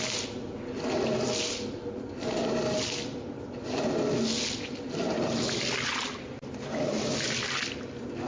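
Floor squeegee pushed in repeated strokes across a soaked rug, forcing water and foam out of the pile and across wet tiles. About seven even strokes, each a rush of water lasting under a second.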